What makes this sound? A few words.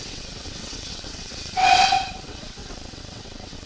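steam whistle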